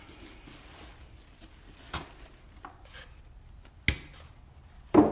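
Sharp knocks and taps of a just-unboxed Mr. Heater infrared electric heater being handled: three separate knocks over the second half, the last the loudest.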